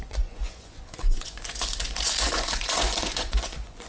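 Wrapper of a trading card pack crinkling and tearing as it is opened, loudest in the middle, after a few light clicks of cards being handled.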